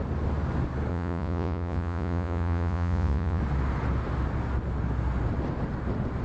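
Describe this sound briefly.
A Subaru Impreza driving at city speed, heard from inside the car.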